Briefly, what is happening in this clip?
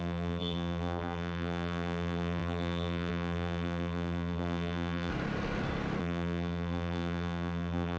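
A vehicle engine running steadily on the move through city traffic, under a constant haze of road noise.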